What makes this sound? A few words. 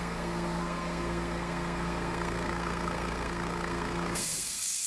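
air compressor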